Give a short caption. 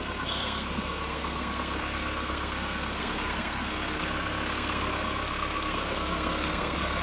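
Modified Farmtrac 6055 tractor's three-cylinder diesel engine running steadily at low revs as the tractor rolls slowly.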